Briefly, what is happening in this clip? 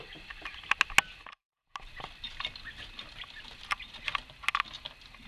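Coturnix quail chicks moving and pecking about in pine-shaving bedding.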